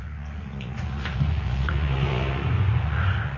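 A cat rolling on a carpeted floor with a tennis ball: soft rustling and a couple of light taps over a low steady rumble that grows louder in the middle.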